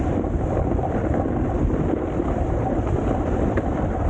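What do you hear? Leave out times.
Wind buffeting the microphone over a steady rushing and scraping from a snowboard riding hard, icy snow.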